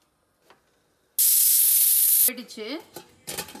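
Pressure cooker whistle: a loud jet of steam hissing for about a second, starting and stopping abruptly, after a near-silent first second.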